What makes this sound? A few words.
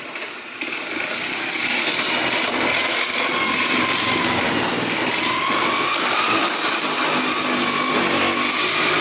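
orbital sander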